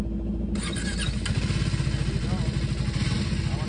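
Triumph 400 single-cylinder motorcycle engine running in neutral. About a second in it gets suddenly louder as the throttle is opened, and it keeps running at raised revs.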